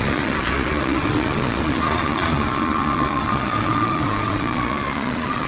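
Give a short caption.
Doosan forklift's engine running steadily.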